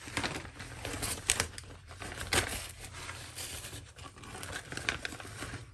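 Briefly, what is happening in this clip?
Plastic quart-size Ziploc freezer bag crinkling and rustling as handfuls of oiled basil leaves are pushed into it, in irregular crackles and soft clicks.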